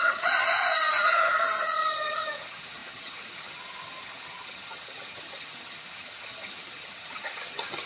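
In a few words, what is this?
rooster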